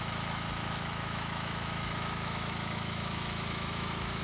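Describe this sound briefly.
Champion 4000-watt open-frame inverter generator's engine running steadily, with an even, unchanging note.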